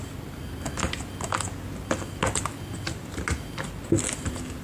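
Fingers poking and pressing purple butter slime, making about eight sharp, sticky clicks and pops at uneven intervals, starting about a second in.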